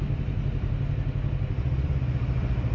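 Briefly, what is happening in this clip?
Bristol Veloce 500 motorcycle's engine running steadily while being ridden at low town speed, with wind and road noise mixed in.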